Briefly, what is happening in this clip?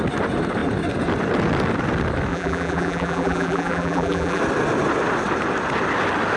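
Kart engine running hard, heard close up from on board, with a dense buzzing drone.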